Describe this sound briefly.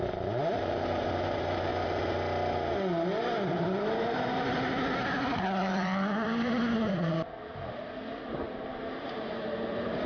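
Toyota Yaris Rally1 rally car's turbocharged 1.6-litre four-cylinder engine running hard.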